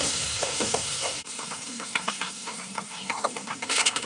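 Sliced onions sizzling as they fry in hot oil in a pot, stirred with a wooden spatula that scrapes the pan. The sizzle is loud at first, then drops abruptly to a softer level about one and a half seconds in.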